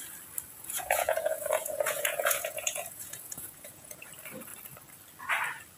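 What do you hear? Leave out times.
Orange juice poured through a small plastic strainer into a plastic cup.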